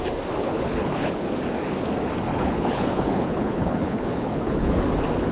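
Steady wind noise on the microphone over the wash of the sea.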